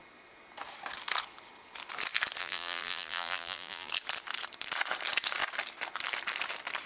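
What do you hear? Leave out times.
Wrapper of a 2009 Upper Deck Philadelphia football card pack crinkling as it is handled and opened.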